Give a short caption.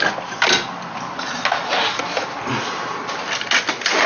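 Metal hand tools and loose bolts clinking and clicking against metal in a 3800 V6 engine bay, in irregular bunches, as the rear exhaust manifold is being unbolted.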